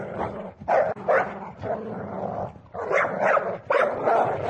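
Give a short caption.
Dog barking repeatedly, about eight barks, several coming in quick pairs.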